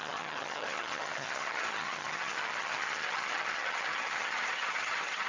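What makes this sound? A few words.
audience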